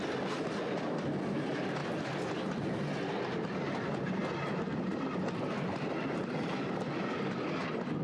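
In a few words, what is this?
steam train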